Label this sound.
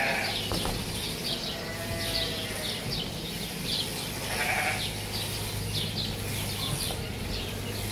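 sheep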